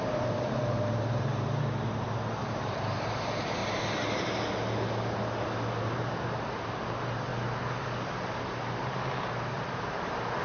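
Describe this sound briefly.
Steady freeway traffic noise, cars and trucks passing at speed, over a low steady engine hum.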